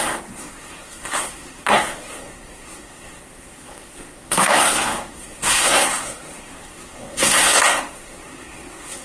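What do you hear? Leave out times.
A carrom striker being flicked across the board and clacking into the carrom men: about a dozen sharp clacks at irregular intervals, some in quick pairs, each with a brief rattle or slide after it.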